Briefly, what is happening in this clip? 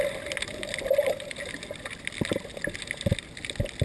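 Muffled underwater sound heard through a camera housing: water gurgling and sloshing around the camera, with scattered clicks and knocks.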